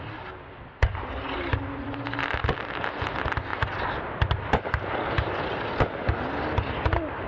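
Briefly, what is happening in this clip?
Aerial fireworks going off: a dense crackling hiss of bursting stars, cut by many sharp bangs and pops.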